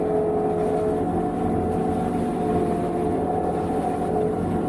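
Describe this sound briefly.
Engine of an Energreen ILF S1500 self-propelled boom mower running steadily under working load, a constant drone holding several even tones with no change in speed.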